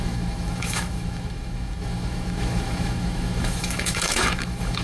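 Paper catalog rustling and crackling as it is handled, with a faint rustle about half a second in and a louder crinkle and clicks a little past the middle; a steady low hum underneath.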